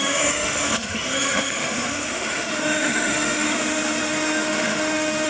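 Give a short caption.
Electric hand mixer beating chilled whipping cream.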